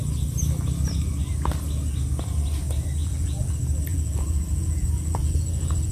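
Outdoor field ambience: a steady low rumble with faint, scattered bird chirps and a thin, steady high insect buzz.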